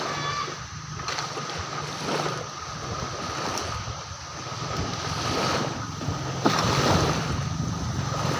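Beach ambience: a steady wash of surf and wind noise on the microphone, with a steady low hum underneath.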